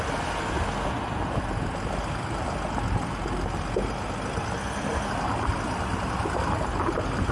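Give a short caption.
Off-road 4x4 engine running at low revs while crawling over rough gravel, with scattered knocks and clicks from the vehicle and stones.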